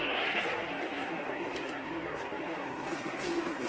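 Steady low hum of a boat's engine over wind and water noise, with a brief splashing hiss in the first half second.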